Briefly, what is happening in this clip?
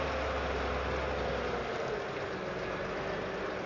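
New Holland methane-powered tractors running while pulling a cultivator.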